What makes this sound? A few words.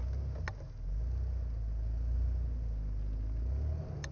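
jeep engine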